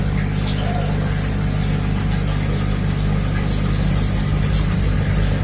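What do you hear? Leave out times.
Steady low hum of aquarium equipment (pump or air pump) running, with a constant wash of bubbling water.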